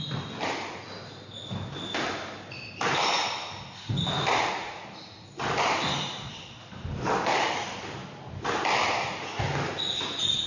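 Squash rally: the ball struck by racquets and smacking off the court walls roughly once a second, each hit echoing around the court. Short high squeaks of shoes on the wooden floor come between the hits.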